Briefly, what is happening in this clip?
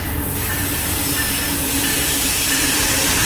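Amtrak diesel passenger train passing close by on a curve: the locomotive's engine grows louder as it nears.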